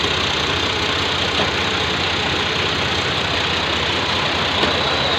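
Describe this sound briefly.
Tractor engine idling steadily.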